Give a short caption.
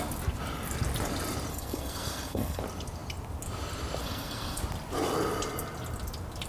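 Transmission fluid dripping and running out of the transmission where the CV axle has just been pulled free of its seal.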